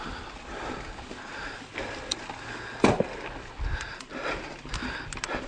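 Mountain biker breathing hard in an even rhythm, with a few knocks and clicks from the bike on the rough trail, the loudest about two and a half seconds in.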